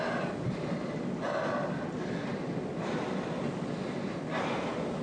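A woman breathing hard and audibly, about one heavy breath every second and a half: she is winded from exercise during push-ups.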